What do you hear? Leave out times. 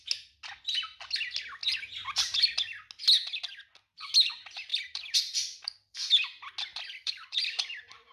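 A budgerigar warbling.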